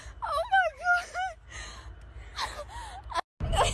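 A woman crying and wailing in distress over a squirrel she has hit with her car: high, wavering sobbing cries with gasps. Near the end there is a brief cut, then a low rumble inside the car.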